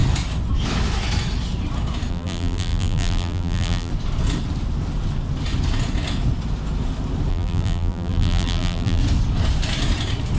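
Inside a Mercedes-Benz Citaro G C2 articulated bus under way: a steady low engine and road rumble, with frequent short clicks and rattles from the cabin fittings and panels.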